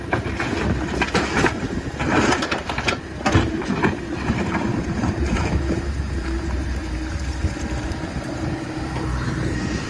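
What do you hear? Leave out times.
Hitachi 85 mini excavator's diesel engine running steadily under hydraulic load while its steel bucket digs through rock, scraping and knocking against stone.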